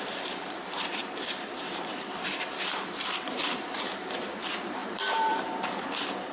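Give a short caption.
Soft wet, sticky crackling of seasoned perilla leaves being peeled apart and chili seasoning paste spread over them with a spoon, a scatter of small clicks.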